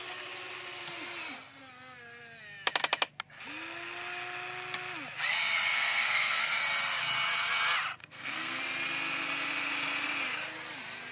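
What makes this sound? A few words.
RC excavator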